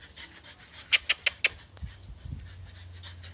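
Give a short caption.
A dog panting in quick, faint breaths.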